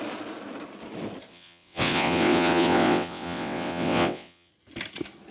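Mountain bike riding on a dirt jump track: tyre and frame noise, with a sudden loud, rough rumble and rattle about two seconds in that lasts about two seconds, then a few sharp clicks near the end.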